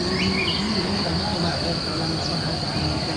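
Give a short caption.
Insects calling in a steady high-pitched drone, like a cricket chorus, with a few short faint chirps over it and a low murmur underneath.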